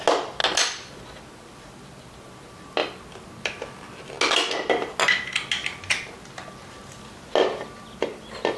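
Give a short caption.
Plastic LEGO DUPLO bricks clacking and knocking together in irregular clusters as they are handled and stacked into a tower, with quiet stretches between.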